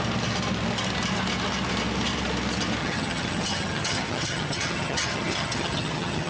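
Customized vintage Willys pickup's engine running through a tall open exhaust stack as the truck drives slowly past. Its loud, steady low rumble holds with no revving.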